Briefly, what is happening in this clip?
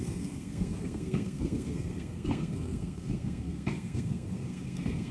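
Vintage wooden-bodied railway carriages rolling past the platform: a steady low rumble, with the wheels clicking over the rail joints at irregular intervals.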